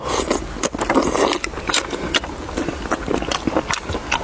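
Eating sounds: a person chewing a mouthful of chicken and rice, with many short, irregular clicks and smacks of mouth and chopsticks against a porcelain rice bowl.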